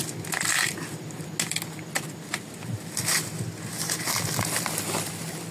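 Irregular sharp knocks and cracks with short scraping sounds, of cassava roots being chopped and cut into pieces.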